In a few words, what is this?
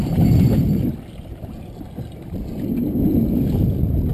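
wind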